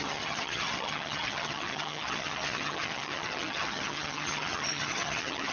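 Running water, a stream trickling and babbling steadily after fading in over the first second or two.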